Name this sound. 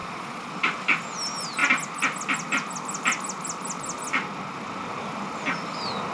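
monkey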